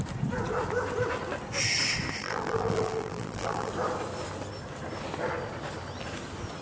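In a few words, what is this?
dog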